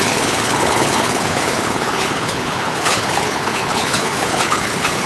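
Steady roadside traffic noise with motor vehicles running, and a few light clicks and knocks about halfway through.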